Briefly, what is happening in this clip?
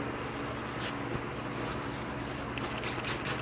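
Paper towels being pulled off a roll and rustled in the hands.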